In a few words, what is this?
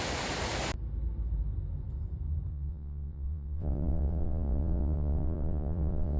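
waterfall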